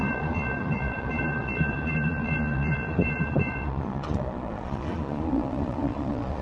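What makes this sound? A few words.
crossing bell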